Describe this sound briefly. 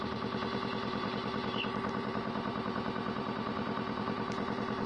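Modified Miele W1 toy washing machine spinning an unbalanced load of water and a cloth. The drum knocks and rattles in a fast, even rhythm over a steady motor whine.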